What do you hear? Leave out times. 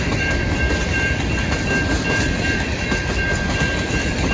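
Freight train's hopper cars rolling past at speed.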